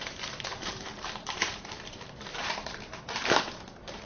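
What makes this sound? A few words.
foil wrapper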